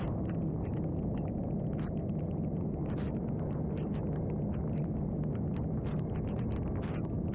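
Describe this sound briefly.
Wind and road noise from a superbike at highway speed in heavy rain, with the engine's steady drone underneath. Irregular sharp ticks of raindrops striking the camera run through it.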